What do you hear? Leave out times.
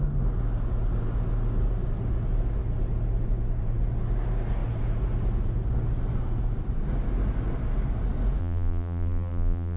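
A BMW's engine droning inside the cabin at track speed.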